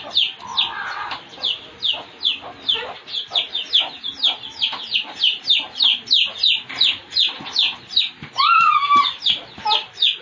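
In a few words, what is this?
chick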